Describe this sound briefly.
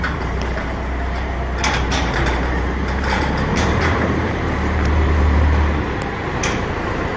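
Farm tractor engine running as it pushes feed along a barn feed alley with a tyre feed pusher.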